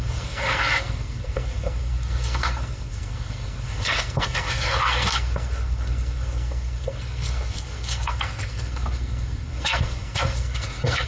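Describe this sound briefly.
Soft, intermittent scraping and clinking of a metal spoon in a mixing bowl as moist stuffing is scooped out and dropped into a disposable aluminium foil pan, with a few sharper clicks scattered through, over a faint steady low hum.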